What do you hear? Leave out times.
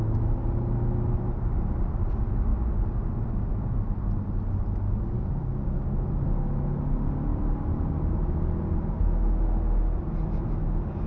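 Volkswagen Golf R Mk7's turbocharged four-cylinder engine and road noise heard from inside the cabin while driving.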